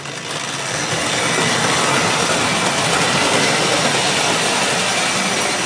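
Hornby Dublo model train, the die-cast 'Duchess of Atholl' locomotive with its coaches, starting off and running past on three-rail metal track. The electric motor and wheels run with faint clicks over the rails, building over the first two seconds, then steady.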